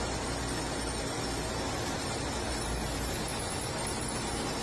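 Milling machine running steadily: an even hiss over a low hum, with a couple of light ticks about three and a half and four seconds in.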